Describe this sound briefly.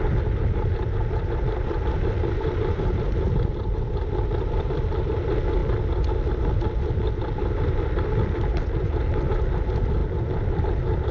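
Riding scooter on the road: steady wind rumble on the action camera's microphone with the rolling noise of the wheels, and a faint steady tone underneath.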